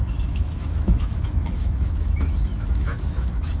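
Huskies play-wrestling: a soft whine and scattered scuffling clicks over a steady low rumble.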